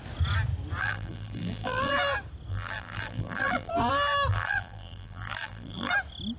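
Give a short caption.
A flock of Canada geese honking in flight, with many short, overlapping honks repeating throughout.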